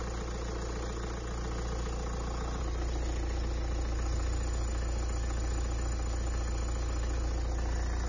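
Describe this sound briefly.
BMW car engine idling steadily, heard close up at its accessory belt drive and tensioner pulley. A thin, steady high-pitched whine runs over the idle.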